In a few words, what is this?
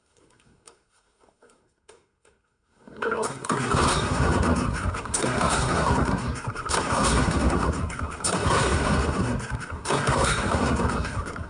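snowmobile engine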